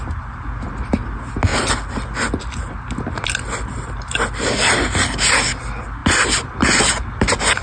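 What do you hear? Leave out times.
Cornstarch crunching and squeaking, in irregular crisp crackles that come in quick clusters.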